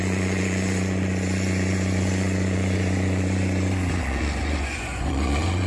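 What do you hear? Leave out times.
Big Bud tractor's large diesel engine running steadily under heavy load as it pulls a wide tillage implement through the soil.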